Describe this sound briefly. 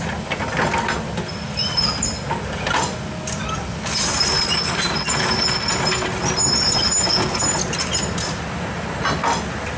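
Kobelco excavator's diesel engine running steadily, with scattered clanks and knocks of the steel bucket against rock.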